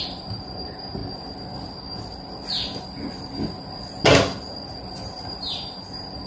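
A bird gives short falling chirps about every three seconds over a faint steady high whine. A single sharp knock about three and a half seconds in is the loudest sound.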